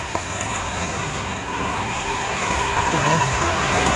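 Engine of a small utility truck labouring up a rough dirt road, growing steadily louder as it approaches and passes close by, with a steady high whine over the engine.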